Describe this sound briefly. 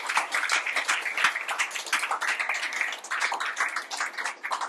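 Audience clapping and applauding as a live jazz number ends.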